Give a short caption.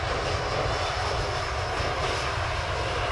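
Rolls-Royce Trent 7000 turbofans of a taxiing Airbus A330-800 running.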